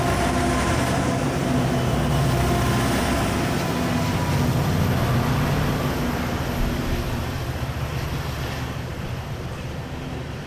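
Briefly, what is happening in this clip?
Union Pacific freight train led by an EMD SD70ACE diesel locomotive.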